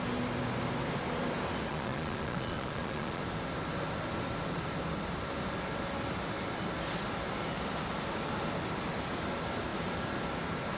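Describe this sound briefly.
Steady rumble and hum of vehicles at a metro station platform, holding an even level with no pass-by rise, with a few faint steady tones over it.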